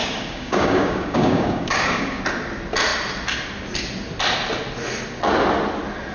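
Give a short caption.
Stepping.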